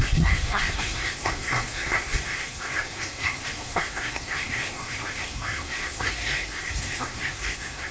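A flock of ducks quacking faintly, many short calls in quick succession, with a soft low bump at the start.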